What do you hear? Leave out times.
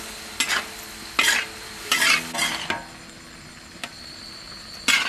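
A metal utensil clanks and scrapes against a wok as spinach is stir-fried.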